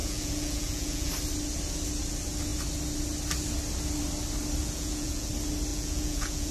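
Steady drone of running machinery: a constant hum over a low rumble, with a couple of faint clicks.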